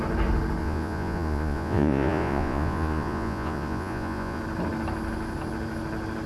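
Motorised display turntable running with a steady low hum and rumble, with a brief louder noise about one and a half seconds in.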